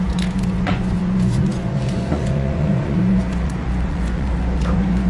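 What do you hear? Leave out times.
Steady low hum with scattered light clicks and ticks of hands handling small jewellery-making parts on a wooden table.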